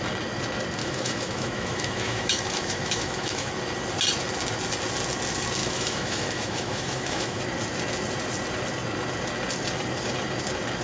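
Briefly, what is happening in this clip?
Propane torch flame hissing steadily on a brass tracker bar while the flux paste on it sizzles as it boils off.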